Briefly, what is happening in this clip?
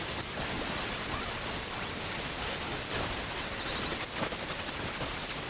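Angle grinder grinding the mild steel of an anvil's horn: a steady harsh hiss of the disc on steel, with a high whine that dips in pitch and recovers over and over.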